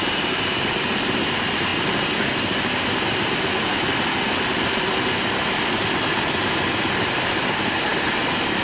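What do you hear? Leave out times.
Top-mounted motor of a countertop blender running continuously and noisily, held down by hand as it blends frozen fruit and yogurt into a smoothie, with a faint high whine over the steady motor noise.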